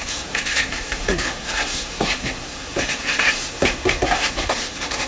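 Marker pen writing on a poster sheet: a quick, irregular run of short, faint scratching strokes as a line of words is written out.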